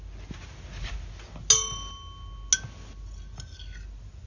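A thin metal flute cleaning rod tapping against the glass tube of a plasma lamp: two sharp clinks about a second apart, starting nearly two seconds in. The first rings on with a clear tone for a couple of seconds.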